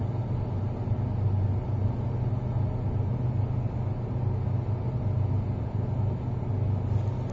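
SANG PD12-DAR compressor dehumidifier running: a steady low hum with an even rush of air over it.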